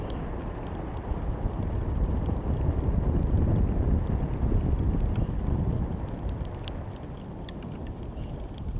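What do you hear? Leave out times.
Wind rushing over a GoPro camera riding a high-altitude balloon in flight.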